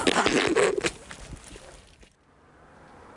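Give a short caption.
Rustling and scraping with small clicks, from a padded jacket rubbing close against the camera microphone as the camera is moved.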